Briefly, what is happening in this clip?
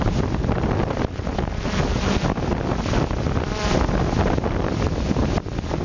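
Wind rushing over the onboard camera's microphone of a flying FPV drone, mixed with the steady hum of its motors and propellers.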